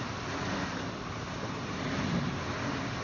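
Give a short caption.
Red S-Bahn electric multiple unit passing close by.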